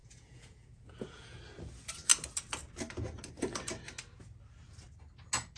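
Hands working on a Volkswagen Golf Mk2's distributor and its wiring connector: a scatter of light plastic and metal clicks and rattles, busiest in the middle, with one more click near the end.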